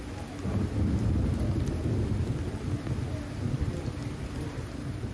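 Heavy rain falling steadily, with a low rumble of thunder that swells about half a second in and slowly dies away.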